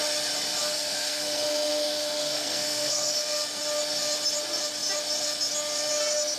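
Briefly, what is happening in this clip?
CNC router spindle running with a steady whine while its bit cuts a carved relief into a wooden door panel, the rough rasp of the cutting rising and falling as the bit moves through the wood.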